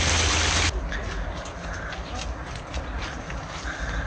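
Water running and splashing from a small garden waterfall into a pond, cutting off abruptly about a second in. After the cut it is much quieter: faint footsteps on a dirt path and a few faint bird calls.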